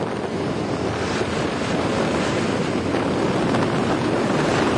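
Wind rushing in at the open window of a moving car, buffeting the microphone with a loud, steady rush that gets a little louder about two seconds in.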